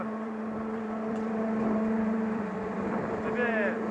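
Chairlift station machinery running with a steady hum, slightly louder around the middle. Brief voices at the start and near the end.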